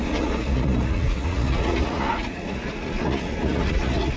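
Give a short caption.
Pivot Switchblade full-suspension mountain bike descending a dirt trail at speed: a constant rattling and rumbling of the bike and tyres over the ground, mixed with rushing wind on the microphone.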